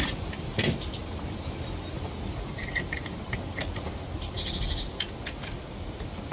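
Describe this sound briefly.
Small plastic clicks and taps from a Hornby class 47 model locomotive's body shell being handled and pressed onto its chassis.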